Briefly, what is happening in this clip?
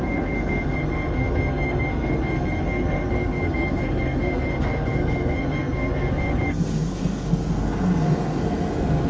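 DIY CO2 laser cutter running a job: a steady mechanical hum from the machine and its water chiller, with a constant high whine.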